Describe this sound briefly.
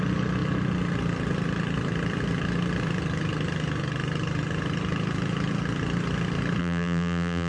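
Engine-driven rice threshing machine running steadily while rice stalks are fed into its drum, a continuous loud engine hum with the whir of the threshing drum.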